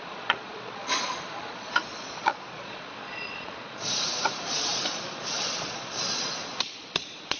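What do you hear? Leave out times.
Metal parts of a truck starter motor being reassembled by hand.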